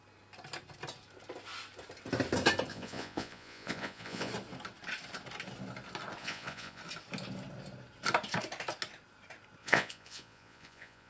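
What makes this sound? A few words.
squirrel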